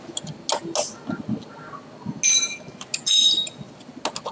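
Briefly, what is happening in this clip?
Small clicks and taps of a screwdriver against a Lenovo IdeaPad S410P laptop's plastic bottom cover as it is set into a screw.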